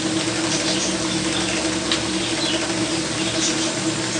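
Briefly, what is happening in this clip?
Battered, noodle-crumbed potato triangles deep-frying in hot oil in a pan: a steady sizzle with scattered small crackles.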